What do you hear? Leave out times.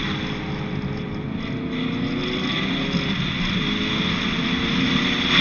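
Lotus Elise S1 111S's four-cylinder Rover K-series VVC engine, running on bioethanol, driving up a mountain road under load over steady wind and road noise.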